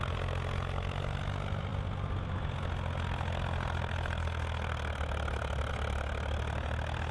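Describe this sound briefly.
Small vintage diesel tractor engine running steadily under load while pulling a mounted plough through the soil, its low beat holding an even pitch with only slight shifts.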